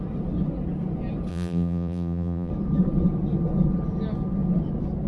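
Steady low drone of a jet airliner's cabin as it taxis, engines running at low power, with a faint steady whine above it.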